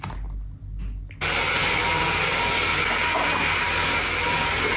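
Stick vacuum cleaner running steadily on a hard floor, a loud even hiss with a high motor whine, cutting in suddenly about one and a half seconds in after a few faint small sounds in a quiet room.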